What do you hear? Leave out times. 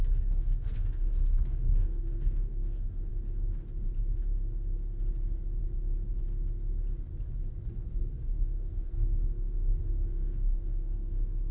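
Camper van driving on a dirt and gravel track, heard from inside the cab: a low, steady rumble of engine and tyres.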